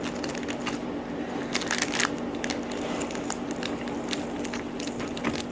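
Fingers tearing and squishing pieces of chicken in green chili sambal, giving small wet squelches and scattered soft clicks at irregular moments. A steady low hum runs underneath.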